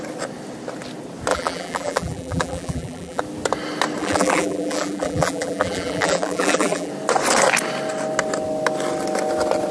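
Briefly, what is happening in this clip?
Pinpointer probe prodding and scraping among beach pebbles and gravel, with many sharp clicks of stone against the probe and stone on stone.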